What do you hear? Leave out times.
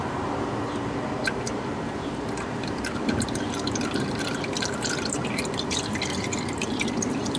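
Black used engine oil draining from the oil pan of a Komatsu 25's four-cylinder engine into a plastic drain pan, a steady trickle with many small splashing ticks.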